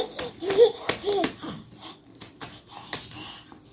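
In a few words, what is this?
plastic toy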